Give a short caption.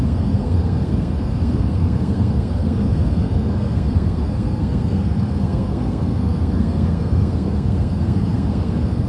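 Steady low cabin roar of an Airbus A380 airliner in flight, engine and airflow noise heard inside the cabin at a window seat.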